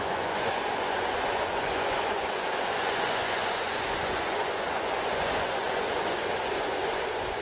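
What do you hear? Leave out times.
Loaded timber wagons of a freight train rolling past on steel rails: a steady, loud rolling noise of wheels on track with occasional low thuds.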